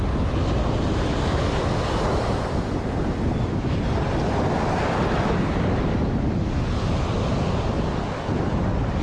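Ocean surf breaking and washing up over the sand, a continuous hiss that swells and eases every few seconds, with wind buffeting the microphone.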